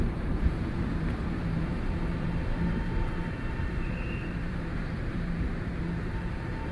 Yangmei Station - walk
Slowly walk into the platform from the station hall, Sony PCM D50 + Soundman OKM II
Taoyuan County, Taiwan, 14 August, 15:53